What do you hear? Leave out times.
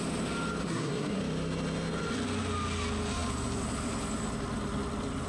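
Portable bandsaw sawmill's gas engine idling with the band blade at rest.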